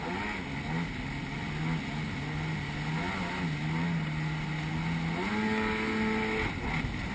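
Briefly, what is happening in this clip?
Jet ski engine running at speed over a constant hiss of spray.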